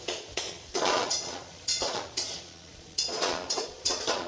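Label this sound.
spatula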